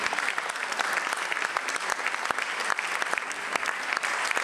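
An audience applauding steadily: a dense patter of many hands clapping.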